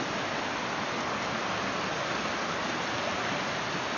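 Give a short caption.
A mountain creek rushing over rocks and small rapids, a steady, unbroken rush of water.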